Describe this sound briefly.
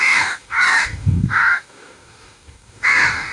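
Crows cawing over and over, harsh calls in quick runs separated by short gaps.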